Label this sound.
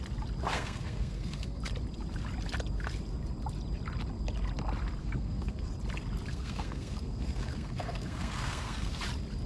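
water splashing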